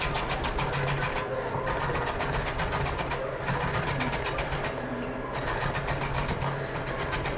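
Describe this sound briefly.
Peeled raw green mango being grated on a handheld metal grater.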